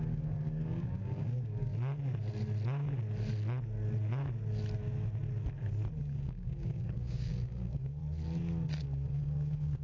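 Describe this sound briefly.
Jet ski engine running hard, its pitch rising and falling as the throttle changes. Sharp slaps of the hull hitting the chop are heard throughout.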